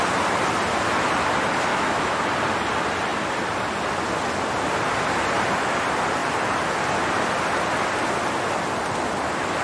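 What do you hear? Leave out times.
Wind blowing through a field of tall grass.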